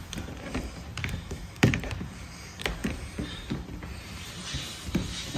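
Light, irregular plastic taps and clicks as a small plastic doll and its clear plastic hair wrapping are handled over a plastic tray, the sharpest tap about two seconds in.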